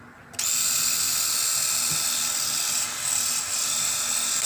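Xiaomi Enchen Blackstone 3D rotary electric shaver switched on and running with its cutter head refitted after cleaning: a steady high-pitched whirr that starts about half a second in and stops with a click near the end.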